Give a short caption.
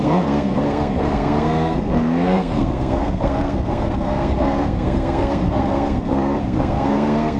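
2007 Kawasaki KX250F's single-cylinder four-stroke engine being ridden hard, its pitch climbing and dropping again and again as the throttle is opened and closed, including through a wheelie.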